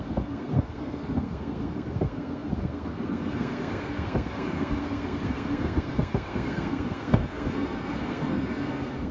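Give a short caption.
Railway passenger carriage running along the track: a steady rumble with wheels clicking over rail joints.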